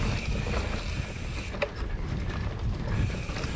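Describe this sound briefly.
Mountain bike riding fast down a dirt forest trail, heard from a camera mounted on the bike: wind buffeting the microphone over tyre rumble and rattling from rough ground. A steady high-pitched buzz runs through it and cuts out briefly a few times.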